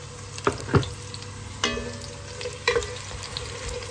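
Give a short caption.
Sliced onions sizzling as they fry in hot groundnut oil in a stainless-steel pot.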